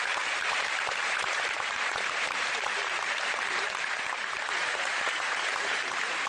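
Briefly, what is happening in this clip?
Theatre audience applauding an opera aria.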